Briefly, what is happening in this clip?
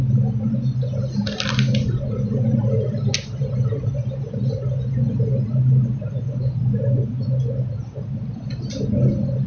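A low, steady hum fills the room, with a few brief rustles and clicks as the pages of a book are handled.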